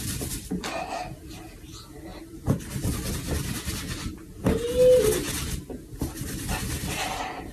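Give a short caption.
A towel rubbed over long wet hair, in irregular scrubbing strokes.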